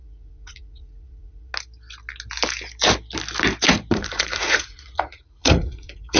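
Hands kneading, folding and pressing a thick mass of slime. About one and a half seconds in, a run of sticky clicks and crackles starts. It is thickest in the middle, with a few louder pops near the end.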